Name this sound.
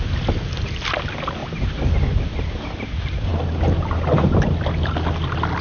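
canoe paddle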